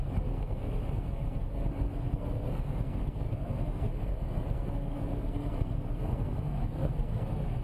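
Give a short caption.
BMW Z4 M Coupe's 3.2-litre straight-six running hard on a track lap, heard from inside the cabin, its pitch rising and falling with the revs over a steady rumble of road and wind noise.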